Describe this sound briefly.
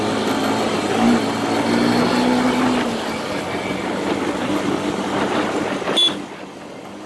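Motorcycle engine running under a rider, with wind noise over the microphone.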